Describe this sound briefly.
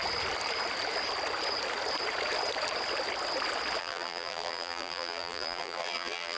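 Night chorus of insects trilling steadily at a high pitch.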